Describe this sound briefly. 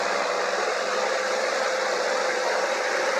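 Tractor diesel engine running steadily.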